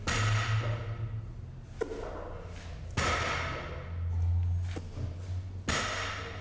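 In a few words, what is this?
barbell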